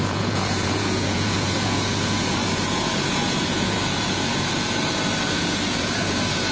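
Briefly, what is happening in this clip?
Electric straight-knife cloth cutting machine running steadily as its upright reciprocating blade cuts through a tall stack of layered cotton fleece. A low hum swells and fades in stretches.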